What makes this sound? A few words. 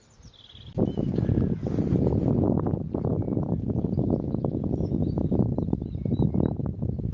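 wind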